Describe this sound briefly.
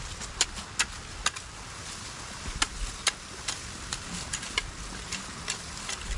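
Low wind rumble on the microphone, with scattered sharp clicks from a hoe chopping weeds and stalks in dry soil.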